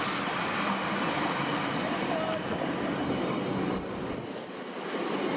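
Roslagsbanan X10p electric multiple unit pulling in along the platform: a steady rush of wheels on rail and traction motors, dipping briefly in loudness about three and a half seconds in.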